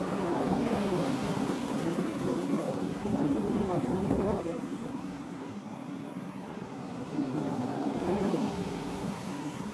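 Road traffic: cars passing on wet asphalt, their tyre and engine noise rushing loud and then dropping away about halfway through, swelling again as another car goes by near the end.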